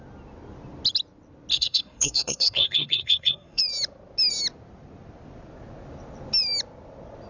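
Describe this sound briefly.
Brown-chested jungle flycatcher (sikatan rimba dada coklat) singing: bursts of rapid high chirps, trills and short falling whistles, in phrases broken by brief pauses.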